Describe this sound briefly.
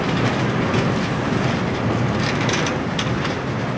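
Plasser & Theurer 08-32U multiple tie tamper travelling along the track under diesel power, its engine running steadily.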